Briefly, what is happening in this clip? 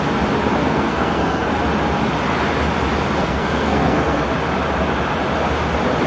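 Steady rumble and rush of a high-speed catamaran ferry's engines and KaMeWa waterjets churning the water at both sterns while the vessel manoeuvres at its berth.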